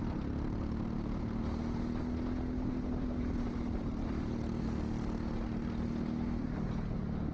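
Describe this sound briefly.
Briggs & Stratton LO206 single-cylinder four-stroke kart engine running at racing speed, its pitch climbing and dropping in long swells as the kart accelerates down the straights and slows for the corners.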